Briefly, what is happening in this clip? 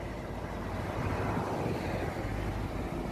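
Heavy diesel trucks running slowly past at close range.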